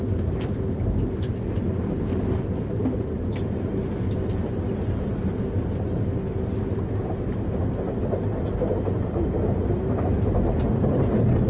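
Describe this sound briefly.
Eurostar high-speed train running on the track, heard from inside the passenger coach as a steady low rumble, with faint ticks now and then.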